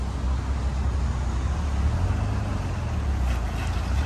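Rover Streetwise's petrol engine running steadily as the car is driven slowly, a low steady hum with a slight shift in pitch about halfway through.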